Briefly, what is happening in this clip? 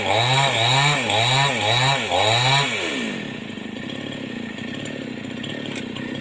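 Chainsaw engine cutting sưa (Tonkin rosewood) limbs.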